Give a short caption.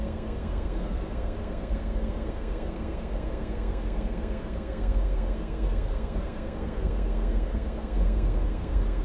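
Steady low rumble with a faint hum.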